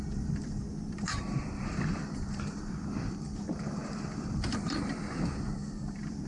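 Steady low hum and rumble with wind on the microphone aboard a small fishing boat, broken by a sharp knock about a second in and a quick pair of knocks about four and a half seconds in.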